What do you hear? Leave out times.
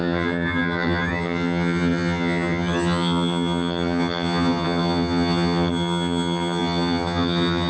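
The electric motor and pusher propeller of a Bixler RC foam plane whining as heard from the plane's own onboard camera, over a steady rush of air.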